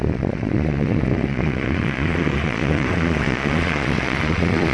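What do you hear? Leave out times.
Wind blowing on the microphone, over small sea waves breaking and washing up a sandy beach.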